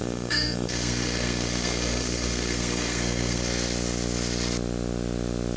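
Stick-welding (shielded metal arc) arc crackling and hissing for about four seconds while tack welds are struck on mild steel plates. It starts after a short clink about half a second in and cuts off abruptly, over a steady low electrical hum.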